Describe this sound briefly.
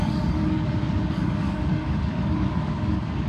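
Freight train passing.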